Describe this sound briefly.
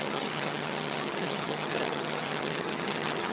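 Waterfall in flood: a heavy, muddy torrent pouring down a rock face and rushing over boulders below, a steady, unbroken rush of water.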